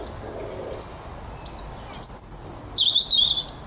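A small bird singing: a thin trill in the first second, then two loud phrases of high chirping and warbling in the second half.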